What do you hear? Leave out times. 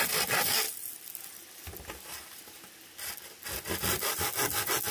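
Hand saw cutting through green bamboo poles in repeated spells of quick back-and-forth strokes, with short pauses between cuts and a few knocks of bamboo in between.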